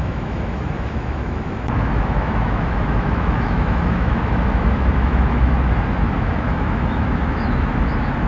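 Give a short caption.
Steady rushing noise of a small gas canister stove burning under a titanium mug, mixed with wind on the microphone.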